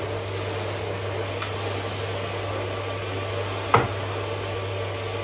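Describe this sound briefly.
Canister vacuum cleaner running steadily as its floor nozzle is pushed over tiles and carpet, with occasional knocks and clatters as it bumps against things.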